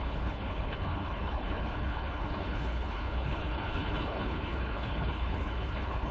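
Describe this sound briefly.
Motorcycle engine idling quietly.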